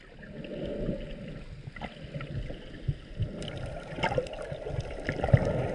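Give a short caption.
Water sounds picked up by a snorkeller's camera underwater.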